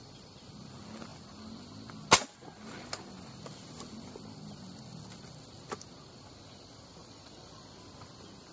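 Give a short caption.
Insects trilling steadily in a high, pulsing chorus that dips a few times.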